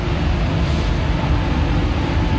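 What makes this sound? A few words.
spray gun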